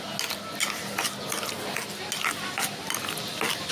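Metal spoon stirring a thick tomato-paste sauce in a ceramic bowl, clinking against the bowl in a steady rhythm of about two to three clicks a second.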